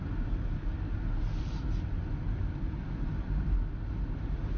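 All-wheel-drive car driving slowly on a snow-covered road, heard from inside the cabin: a steady low rumble of engine and tyres. A brief hiss sounds about one and a half seconds in.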